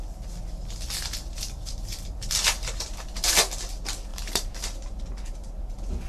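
Foil wrapper of a Panini Contenders football card pack being torn open and crinkled, with several short crinkles and rips.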